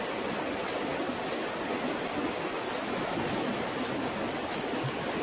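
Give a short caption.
A steady high-pitched insect drone, unbroken throughout, over an even background hiss of woodland ambience, with a few faint light clicks.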